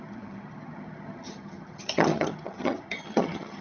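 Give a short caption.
Square steel tubing and a metal tape measure handled on a wooden workbench.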